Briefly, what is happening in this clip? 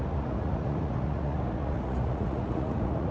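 MBTA commuter train running away along the line: a steady rumble of wheels on the rails under the hum of its diesel locomotive.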